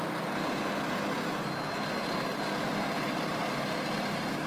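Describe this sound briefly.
Fire ladder truck's diesel engine idling steadily with an even drone.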